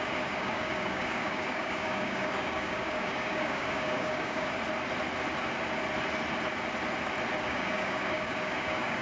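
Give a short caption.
Steam-driven circular saw bench cutting a log, belt-driven from a 1903 Burrell 6 NHP single-cylinder general purpose engine. The blade and drive belt make a loud, steady whine with no break or change in speed.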